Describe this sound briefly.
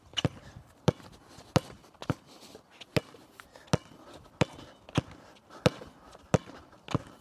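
Basketball dribbled on a hard court.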